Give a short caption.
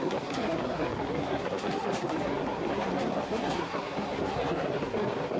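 Old-style passenger coach running along, heard through its open window: a steady rumble of wheels on the rails mixed with wind rushing in at the window.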